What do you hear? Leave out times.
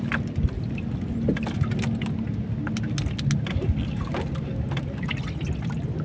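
Water lapping and trickling around a small boat, with many scattered light clicks and knocks as a fishing handline is pulled in and handled, over a low steady hum.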